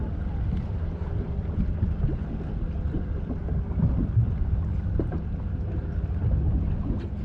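Boat at sea: a steady low engine hum under wind buffeting the microphone, with a few faint short knocks.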